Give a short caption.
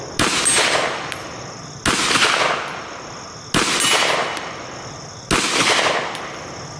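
Ruger American Pistol in 9mm fired in slow single shots.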